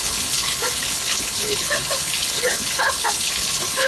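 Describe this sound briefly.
Dog giving a string of short, pitched yips and whines.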